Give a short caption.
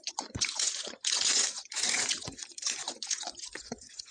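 Close-miked mouth sounds of eating a dal-and-rice meal by hand: wet chewing and squishing with crunchy bites. The sound is a stream of small clicks and smacks, with a few louder bursts.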